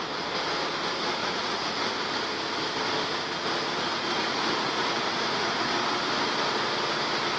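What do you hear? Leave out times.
Steady, loud drone of a ship's engine-room machinery running: a dense rushing noise with a few faint steady tones on top, unchanging throughout.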